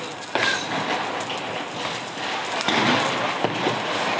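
Hand-held sparkler burning with a steady fizzing crackle and a few sharp pops.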